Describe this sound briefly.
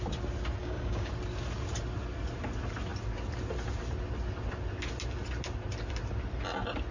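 Blue-and-gold macaw nibbling and working a thin string with its beak.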